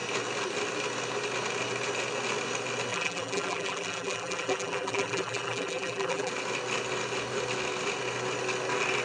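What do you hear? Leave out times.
Electric blender motor running steadily at full speed, churning pomegranate seeds with a little water into juice.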